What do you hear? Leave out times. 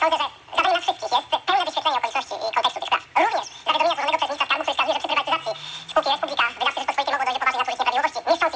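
A person talking almost without pause, the voice thin and narrow as if heard over a telephone line.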